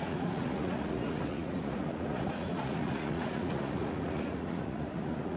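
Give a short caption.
Freight cars rolling past on the rails: a loud, steady rumble with the clickety-clack of the wheels.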